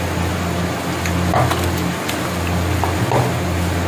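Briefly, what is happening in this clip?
Hands mixing raw mutton pieces with spices in a glass bowl, the meat and bones knocking sharply against the glass a few times.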